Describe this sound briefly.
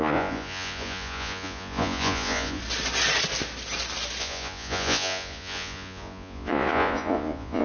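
Ceramic mugs and tumblers knocking and clinking as they are set down one by one on a kitchen cabinet shelf: a series of separate sharp knocks.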